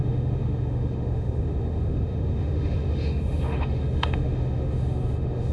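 Low steady rumble throughout, with a few light clicks from a Daiwa Regal LT1000D spinning reel about three and a half seconds in as a hooked fish is reeled in.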